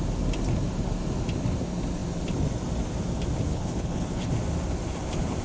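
Heavy thunderstorm rain and the rumble of a car driving through deep flood water, heard from inside the car. A faint tick repeats about once a second throughout.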